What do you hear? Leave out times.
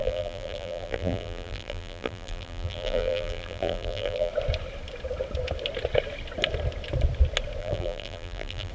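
Underwater sound heard through a GoPro's waterproof housing: a steady low rumble of moving water against the case.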